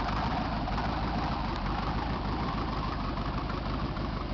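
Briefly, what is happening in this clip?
Small-block Chevy V8 of 300-plus horsepower, swapped into a 1984 Pontiac Fiero, idling steadily through its exhaust.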